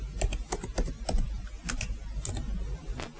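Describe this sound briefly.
Typing on a computer keyboard.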